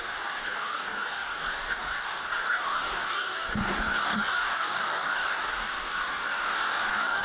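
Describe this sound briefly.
Steady rush of flowing water.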